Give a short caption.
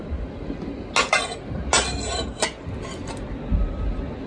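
A large metal spoon clinking and scraping against a china plate as cubes of tofu are pushed off it, giving several sharp, irregularly spaced clinks.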